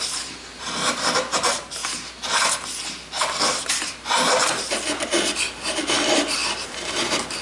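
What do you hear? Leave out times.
Bench chisel paring curly soft maple by hand, a series of scraping strokes shaving thin curls as the edges of the blade are tapered and thinned.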